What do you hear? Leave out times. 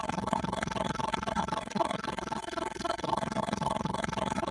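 A steady, unchanging hum made of many held tones.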